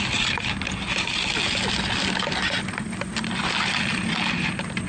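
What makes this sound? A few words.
footsteps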